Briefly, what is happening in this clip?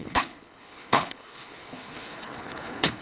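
Hammer driving nails through the edge of an interlocking aluminum roof shingle: four quick blows, a single blow.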